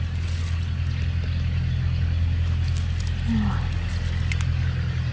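A steady low mechanical hum, even and unchanging, with a brief sound of a voice about three seconds in.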